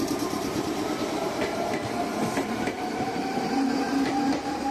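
Electric commuter train pulling out of the station: its motors whine with a slowly rising pitch as it gathers speed, and its wheels clack over the rail joints.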